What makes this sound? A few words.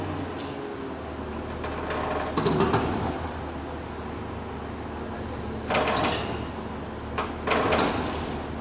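machine motor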